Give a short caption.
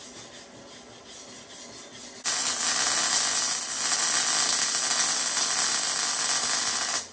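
Electric arc welding a stitch weld on a steel axle (diff) housing.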